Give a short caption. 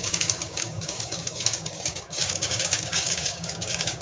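Clams in a hot frying pan, giving two stretches of rapid clicking and crackling.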